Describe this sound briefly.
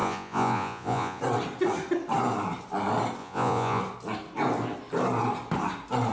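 Black puppy barking at its own reflection in a mirror.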